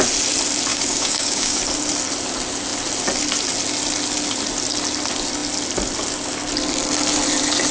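Kokanee fillet frying in butter and garlic in a stainless steel pan: a steady sizzle with scattered small pops and crackles, over a faint steady hum.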